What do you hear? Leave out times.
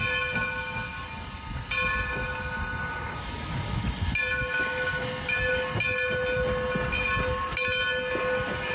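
Steam locomotive No. 60 pulling out, its bell ringing over and over above steam exhaust and hiss.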